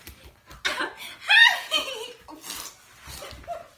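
A woman laughing in several short peals, loudest about one and a half seconds in.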